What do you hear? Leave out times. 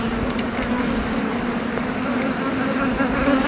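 Yellow-faced bumblebee (Bombus vosnesenskii) queen buzzing.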